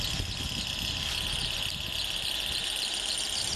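Aerial tram car's carriage sheaves rolling along the steel track ropes with a steady high-pitched hum, over a low fluttering rumble of wind on the microphone.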